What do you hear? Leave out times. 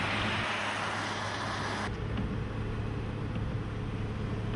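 Truck engine running steadily while driving.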